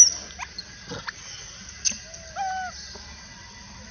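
Long-tailed macaques calling: a short, high squeal just after the start, then a shorter, lower whimpering call a little past halfway.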